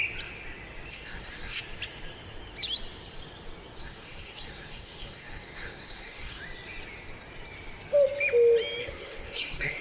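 Birds chirping in short rising notes, joined near the end by a lower two-note call repeated twice.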